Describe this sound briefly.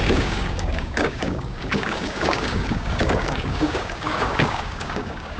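Choppy seawater slapping and splashing against the side of a small fishing boat, in short irregular slaps.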